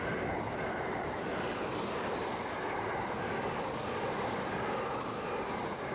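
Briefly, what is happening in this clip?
JR West 681 series electric limited-express train, two sets coupled, running past at speed: a steady, loud rush of wheels on rail as the cars go by.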